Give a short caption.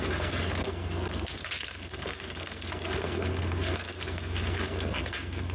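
Blocks of reformed gym chalk, dyed and plain, crushed and crumbled by hand into powder: a continuous, dense crunching and crackling.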